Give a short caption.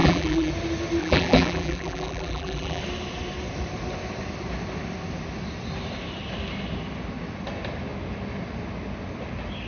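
Kintetsu electric train pulling out of the station and picking up speed. A low motor hum rises slowly in pitch, and the wheels clack over rail joints.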